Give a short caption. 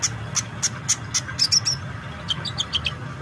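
Van Hasselt's sunbird (kolibri ninja) singing: long runs of very high, sharp chips fired in quick series, mixed with short trills, broken by brief pauses.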